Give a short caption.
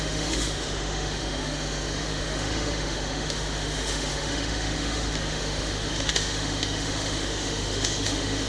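Cat 304 mini excavator's diesel engine running at a steady speed, with a few light clicks over it.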